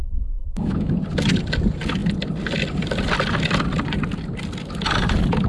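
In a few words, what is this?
birds pecking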